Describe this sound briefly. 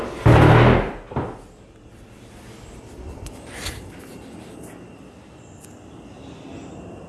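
Handling noise of a phone being moved about.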